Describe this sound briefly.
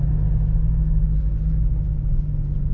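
Car engine and road noise heard from inside the cabin, a steady low rumble at low speed.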